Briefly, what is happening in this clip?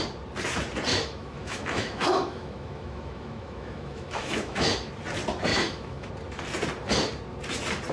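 Karate punches and steps thrown at speed: the cotton gi snapping with each technique and bare feet striking and sliding on rubber floor mats.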